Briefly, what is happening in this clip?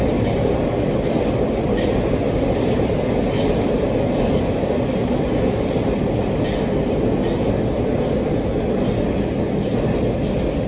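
Minsk Metro train running through a tunnel, heard from inside the carriage: a steady rumble with a few faint clicks.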